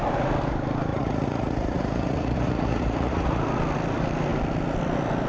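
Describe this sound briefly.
Small motorcycle engine running steadily under way, buried in heavy wind and road noise on the microphone.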